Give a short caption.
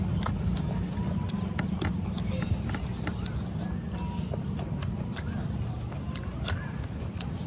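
Eating noises of a person chewing noodles: smacking lips and wet mouth clicks, many sharp irregular clicks, over a low rumble that slowly fades.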